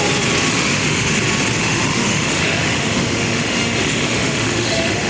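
Passenger train passing through at speed with a loud, steady rumble of wheels on rail. A horn blast ends just as it begins.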